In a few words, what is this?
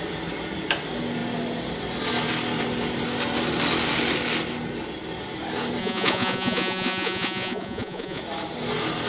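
wood lathe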